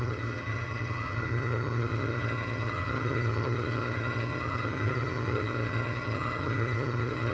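Small electric ice cream maker's motor running steadily, churning caramel ice cream mixture that is already getting thick. Its hum dips briefly at a regular beat, a little under every two seconds.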